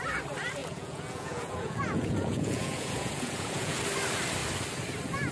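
Small waves washing on a sandy beach, with wind buffeting the microphone and a louder rush of wind and surf about halfway through.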